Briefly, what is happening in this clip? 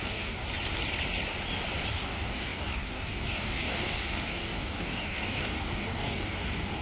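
Steady low rumble of boat engines under way, mixed with rushing water and wind on the microphone. The sound is even throughout, with no distinct engine tone or horn.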